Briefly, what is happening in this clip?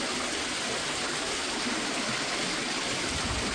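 Floodwater gushing up out of a toilet bowl and pouring over the rim onto a flooded floor, the plumbing backing up during a flood.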